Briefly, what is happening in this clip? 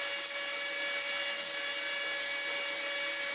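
Combination woodworking machine's jointer running as a board's edge is fed across its cutterhead: a steady motor whine under the rough noise of the knives cutting wood.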